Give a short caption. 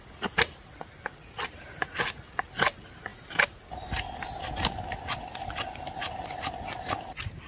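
Hatchet blade striking and shaving a thin wooden stick.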